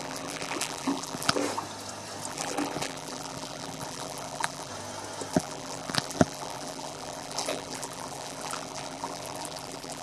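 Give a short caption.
Aquarium water trickling steadily, over a faint low hum, with scattered short clicks.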